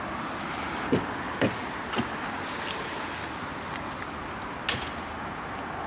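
A few sharp plastic clicks from the car's fuel filler flap being pressed: two about half a second apart a little over a second in, a fainter one just after, and another near the end, over a steady low background noise.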